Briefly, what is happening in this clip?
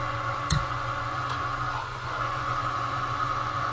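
Belt-driven drill press running at 210 RPM as a half-inch jobber drill cuts through hot-rolled steel flat bar.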